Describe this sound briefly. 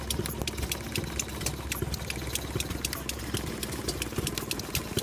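Scale-model Economy hit-and-miss gas engine running, its flywheels turning, with a rapid, uneven series of sharp clicks and pops over a low running hum.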